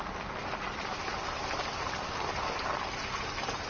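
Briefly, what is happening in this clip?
Footsteps squelching and crunching over wet mud and gravel, a dense crackle of small ticks over a faint steady machine hum.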